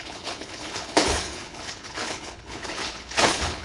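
Plastic bag crinkling and rustling as it is handled and pulled open, with two louder crackles, about a second in and again about two seconds later.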